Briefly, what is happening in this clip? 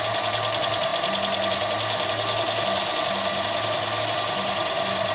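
Benchtop mini lathe running steadily.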